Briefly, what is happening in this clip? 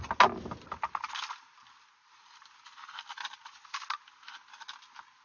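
Sheet of half-inch plywood being handled and pressed against wall studs.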